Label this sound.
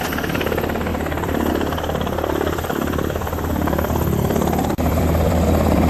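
helicopter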